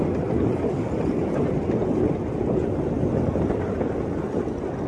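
Steady, even rumbling noise with no distinct events, strongest in the low-middle range.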